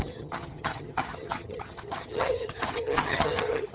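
A woman running fast, her footsteps quick and even at about four or five a second, with short gasping sobs between the steps.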